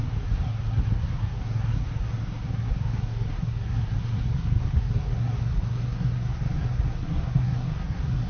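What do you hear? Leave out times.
Triumph Bonneville T120's parallel-twin engine running steadily at cruising speed, heard from the riding position with wind noise underneath.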